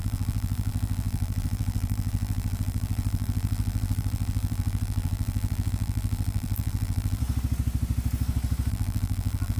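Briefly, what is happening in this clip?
ATV engine idling close by, a steady low, rapid pulsing.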